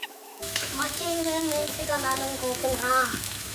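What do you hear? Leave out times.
Food frying in a hot pan.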